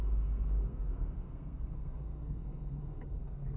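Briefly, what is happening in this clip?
Car's engine and road noise heard from inside the cabin in stop-and-go traffic.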